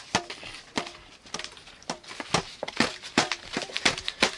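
An inflated blue toy balloon tube being handled and batted about, giving a quick, irregular run of rubbery squeaks and knocks, about three a second.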